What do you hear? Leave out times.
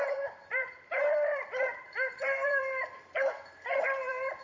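Rabbit-hunting hounds baying in repeated short barks.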